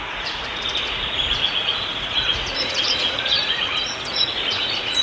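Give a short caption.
Many birds calling at once, a dense run of short, overlapping chirps and calls.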